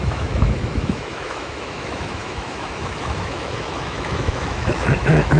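Small sea waves washing on a shallow sandy beach, with wind rumbling on the microphone.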